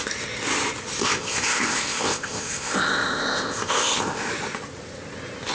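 Paper rustles and light clicks from a photobook being handled and held open, with a sharper tap a little after three and a half seconds in.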